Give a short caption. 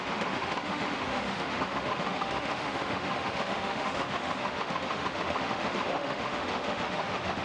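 Hydraulic breaker hammer on a Caterpillar 345D L excavator pounding reinforced concrete: a rapid, unbroken rattle of blows that holds steady throughout.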